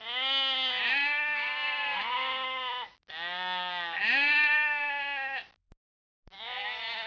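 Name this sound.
sheep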